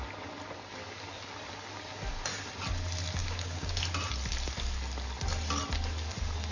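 Layered mathri deep-frying in hot oil over a low flame, a steady sizzle full of small crackles and pops. A few sharper clicks stand out, the first about two seconds in, with a low hum underneath.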